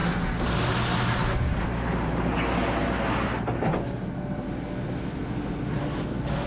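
An engine running steadily with a low hum, with swells of noise over it and a single knock about three and a half seconds in.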